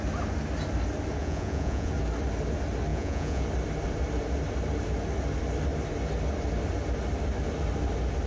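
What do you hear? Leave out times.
Wind buffeting the microphone, a steady fluttering rumble with a faint low hum beneath it.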